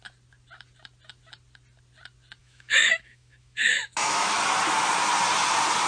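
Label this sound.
hair dryer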